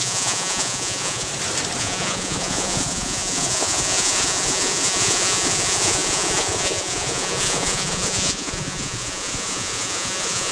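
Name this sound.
vehicle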